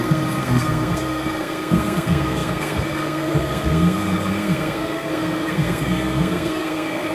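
Kossel delta 3D printer printing: its stepper motors whine in short tones that keep changing pitch as the print head darts about, over a steady hum.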